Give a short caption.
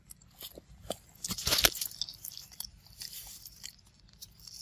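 A macaque biting and chewing a piece of corn on the cob close up: a run of small wet crunches.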